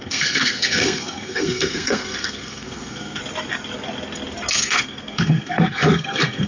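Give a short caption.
A few light clicks and knocks from hands moving a multimeter and wiring about on a workbench.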